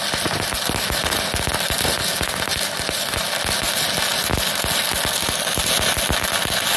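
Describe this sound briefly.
Stick (MMA) welding arc burning an electrode at about 157 amps from an inverter welder: a steady crackling sizzle packed with frequent sharp pops.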